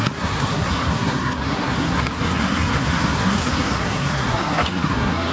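Steady hum of road traffic, with low engine drone.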